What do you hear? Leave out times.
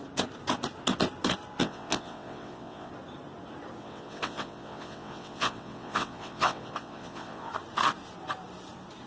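Hands scooping, squeezing and raking crushed dry cement and gravel in a plastic tub: gritty crunching and rustling with sharp clicks of grains.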